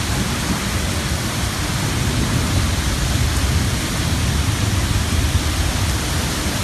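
Heavy wind-driven rain in a severe thunderstorm, a steady rushing downpour with no let-up.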